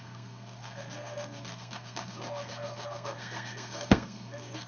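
Nail file rasping over short fingernails in quick, even back-and-forth strokes, rounding off the corners, with one sharp knock about four seconds in.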